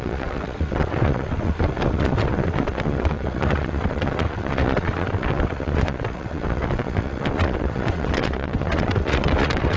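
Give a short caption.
City road traffic heard from a moving rickshaw.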